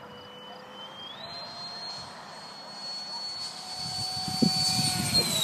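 Electric ducted-fan whine of an RC FlyFly Mirage 2000 model jet. The pitch steps up about one and a half seconds in as the throttle is opened, then grows louder as the model flies close by. Near the end the pitch glides down as it passes, with a low rumble and a brief knock at the loudest point.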